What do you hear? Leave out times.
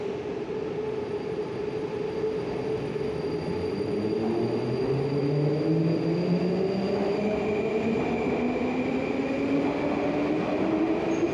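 81-725.1 'Baltiets' metro train standing at the platform with a steady electrical hum.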